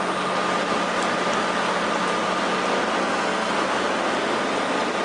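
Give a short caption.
São Paulo metro train heard from inside the car, running through a station: a steady rumble of wheels and motors with a constant hum.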